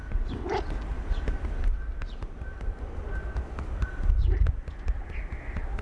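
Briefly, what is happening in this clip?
A hand patting a large long-haired cat's rump in a quick run of pats, which the sensitive microphone picks up as heavy low thumps. Several times the cat gives short, trembling vocalisations, its sign of enjoying the patting.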